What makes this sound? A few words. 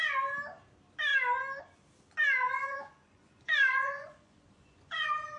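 cat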